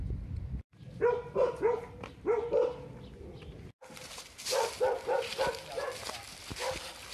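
A dog barking in quick runs of short barks, several a second, broken off twice by brief dropouts.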